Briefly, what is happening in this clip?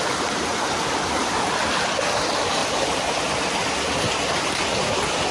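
Shallow creek water running steadily over rock and pebbles into a pool, an even rushing sound.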